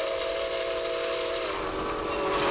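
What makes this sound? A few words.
steam locomotive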